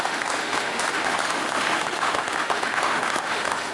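Audience applause, many hands clapping together, dying away near the end.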